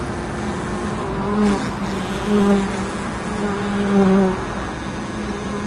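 Honey bees buzzing close up inside the hive. The hum wavers in pitch and swells louder several times as bees pass near, the loudest swell about four seconds in.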